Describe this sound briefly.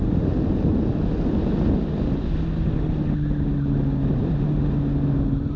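Suzuki GSX-S750 inline-four motorcycle engine with an IXRACE aftermarket exhaust, running on the road under heavy wind noise on the microphone.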